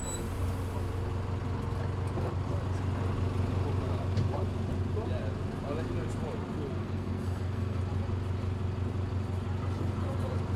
Burgess Road, Southampton, UK - 053 Night bus